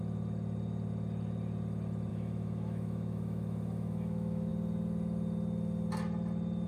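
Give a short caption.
Log truck's diesel engine running steadily to drive the knuckle-boom loader's hydraulics, its note dipping and recovering as the boom takes the load.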